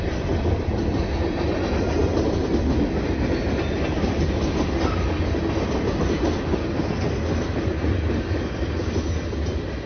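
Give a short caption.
Heavy BNSF freight train passing a grade crossing.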